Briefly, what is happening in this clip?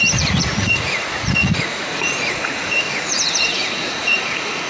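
Wild birds calling in open scrub.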